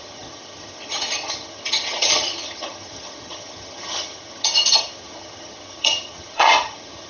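Metal tools clinking and rattling in half a dozen short bursts, some with a brief ring, the loudest near the end.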